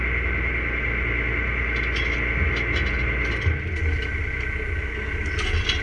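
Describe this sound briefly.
New Holland T6050 tractor engine running steadily, heard from inside the cab, with a steady high whine over the engine hum.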